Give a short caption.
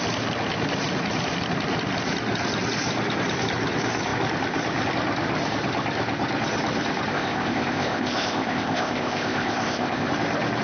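Engine of a concrete mixer machine running steadily, driving the belt-driven mixing drum and hoist.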